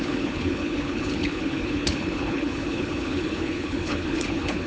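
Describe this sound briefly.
Steady low mechanical hum of even loudness, with a few faint light clicks.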